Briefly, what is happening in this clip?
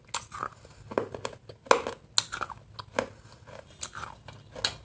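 A person biting and chewing hard, brittle pieces that have been soaked in water, close to the microphone.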